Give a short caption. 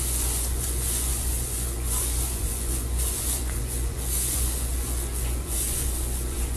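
Shredded newspaper pouring from a bin into a plastic mixing bucket: a soft, steady rustling hiss.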